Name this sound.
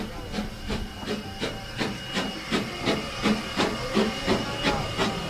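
steam locomotive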